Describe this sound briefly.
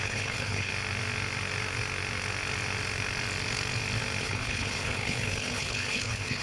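Go-kart's Honda-clone single-cylinder four-stroke engine running hard near 6,000 rpm, heard close up from on board. Its pitch dips slightly and recovers through the corners, with a steady rush of wind and track noise underneath.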